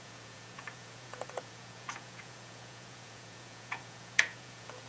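Light, scattered plastic clicks and taps as clear LED backlight diffuser lenses are handled and pressed onto their LEDs on the TV's backlight, with one sharper click about four and a half seconds in and a quick run of small clicks just after. A steady low hum runs underneath.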